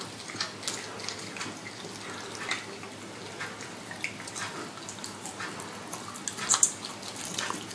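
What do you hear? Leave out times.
An American Hairless Terrier and a Sphynx cat chewing and gnawing at a piece of chicken.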